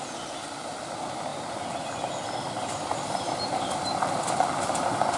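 Fiat Doblo van approaching slowly along a gravel track, its tyres crunching over the stones, growing steadily louder as it nears.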